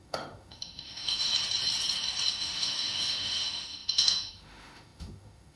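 A parrot makes a drawn-out, raspy, high-pitched sound lasting about three and a half seconds, with a short louder burst near its end. A fainter high sound starts again just before the end.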